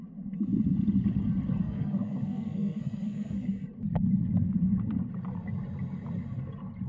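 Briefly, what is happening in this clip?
Scuba regulator breathing recorded underwater.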